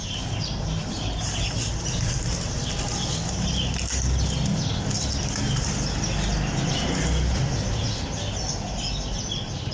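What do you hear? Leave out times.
Outdoor background of small birds chirping over a low steady rumble.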